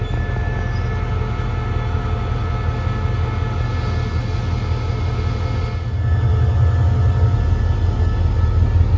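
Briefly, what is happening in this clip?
Diesel train at a station.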